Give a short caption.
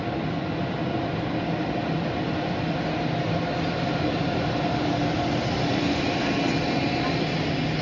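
DB class 101 electric locomotive hauling Intercity coaches rolling slowly into a station platform: an even rumble of wheels on rails with a steady electric hum, slowly getting louder as the train passes.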